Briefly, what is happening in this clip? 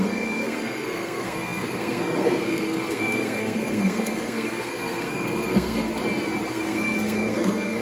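Kirby Sentria upright vacuum running over carpet.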